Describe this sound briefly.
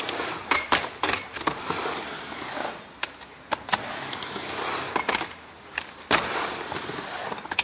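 Skateboard rolling back and forth on a mini ramp, wheels rumbling on the ramp surface in swells, with many sharp clacks as the trucks hit and grind along the metal coping in 50-50 grinds.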